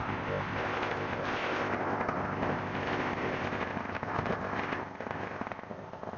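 Wind rushing and buffeting over the microphone of a moving motorcycle, with the bike's engine running underneath; it gets quieter about five seconds in.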